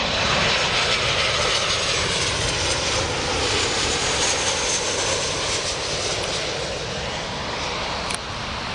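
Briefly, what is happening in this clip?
Jet airliners' engines running as the planes pass low overhead on final approach to land, among them a Boeing 787 and an Airbus A320. A steady whooshing roar whose tone sweeps up and down as each plane passes, broken by two abrupt cuts.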